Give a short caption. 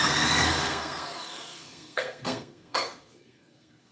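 Cordless drill run in a string of bursts, its motor speeding up and slowing down as the trigger is squeezed and eased, working on a steel door frame.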